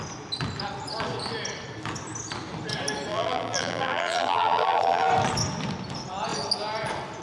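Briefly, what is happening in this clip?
Basketball bouncing on a hardwood gym floor with repeated sharp knocks, amid players' voices calling out, echoing in a large gymnasium.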